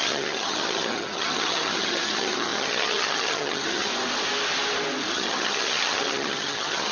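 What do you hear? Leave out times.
Monster truck's supercharged V8 revving hard, its pitch rising and falling again and again as the truck spins in the dirt.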